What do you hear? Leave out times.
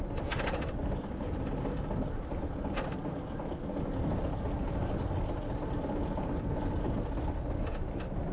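Steady low rumble of wind on the microphone and road noise from a bicycle in motion, with scattered sharp clicks throughout.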